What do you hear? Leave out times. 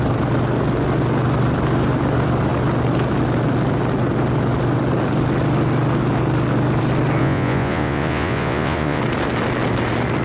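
Harley-Davidson V-twin motorcycle engine running steadily at cruising speed, with wind rushing over the microphone.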